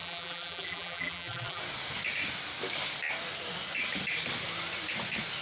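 Electric 1:10-scale RC buggies and short-course trucks running on an indoor carpet track. Their motors and tyres make a steady high hiss, broken by several sharp clacks as the cars land jumps and hit the track boards.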